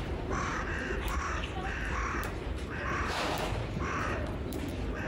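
Crows cawing: a run of short, harsh caws, about one or two a second, over faint outdoor background noise.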